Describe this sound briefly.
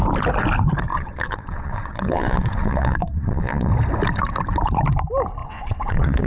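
Lake water sloshing, gurgling and splashing against a GoPro held at the waterline by a swimmer. A heavy low rumble runs under small bubbling sweeps and clicks; the camera's microphone copes poorly in the water.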